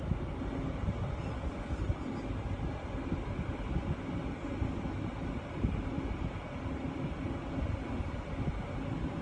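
Steady low rumble with a faint hum and no distinct events.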